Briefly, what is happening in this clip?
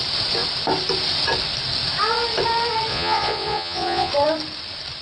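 A metal slotted spatula stirs and scrapes egg and tomato sizzling in a frying pan, with a few sharp clicks of the spatula against the pan.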